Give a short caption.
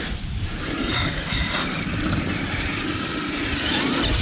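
Electric RC truck running fast along a gravel path, its motor whine rising as it speeds toward a metal mesh jump ramp.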